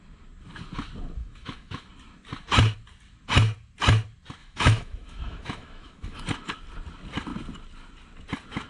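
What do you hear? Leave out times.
Airsoft rifle firing single shots, each a sharp snap with a short thump.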